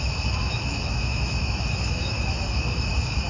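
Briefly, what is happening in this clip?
Night insect chorus: crickets trilling steadily at several pitches over a low background rumble.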